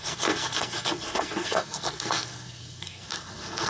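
A knife sawing through the dense, soil-packed root ball of a bird's nest fern to divide it: a dozen or so short, irregular scraping strokes.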